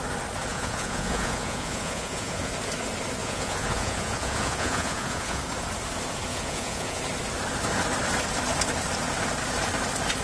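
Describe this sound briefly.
Sliced onions sizzling and crackling steadily in hot oil in a non-stick frying pan as they fry down to golden brown, with light scrapes of a silicone spatula stirring them.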